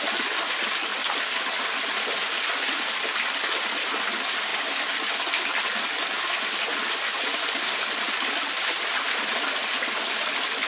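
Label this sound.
spring water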